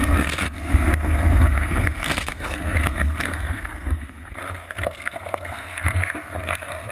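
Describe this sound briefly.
Whitewater rushing and splashing around a surfboard as it is paddled and ridden through small breaking waves, heard through a board-mounted action camera, with a heavy low rumble of wind and water buffeting the microphone that swells and eases.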